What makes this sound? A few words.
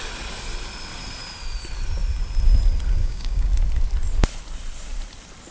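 inflatable awning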